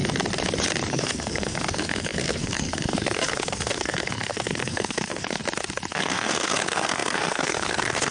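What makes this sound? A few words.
lake ice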